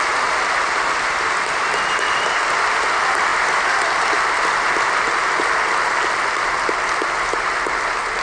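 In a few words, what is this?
applause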